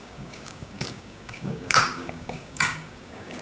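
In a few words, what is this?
slime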